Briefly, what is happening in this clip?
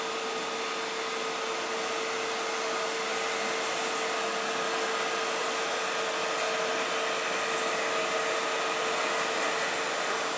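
Steady rushing noise with a constant hum, as ICE high-speed trains pass slowly through a station. The noise swells slightly.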